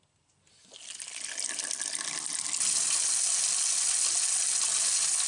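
Kitchen faucet running through a swivel water-saving aerator nozzle: the water comes on about a second in as a weaker low-flow stream, then about three seconds in jumps suddenly to a louder, steady full-flow gush.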